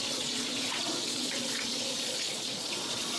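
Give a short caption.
Water running from a garden hose, spraying and splashing onto a wet puppy's fur and the floor during a bath: a steady hiss.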